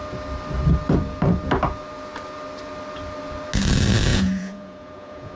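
Steel parts knocking on a workbench as plates are handled and set in place, a few sharp knocks close together. About three and a half seconds in comes one loud, sudden burst of noise lasting about half a second, followed by a short low hum.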